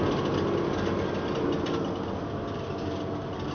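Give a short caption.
A New Flyer XN40 bus's Cummins Westport ISL-G natural-gas inline-six heard from the rear of the passenger cabin, revving up and easing off in three surges as the bus drives.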